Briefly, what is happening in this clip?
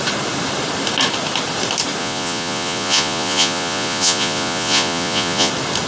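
Freshly lit wood fire of split kindling and cardboard crackling.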